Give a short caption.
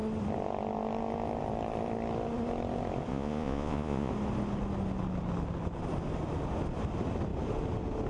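Yamaha FZ6's 600 cc inline-four engine accelerating through the gears: its pitch climbs and drops back at each shift several times.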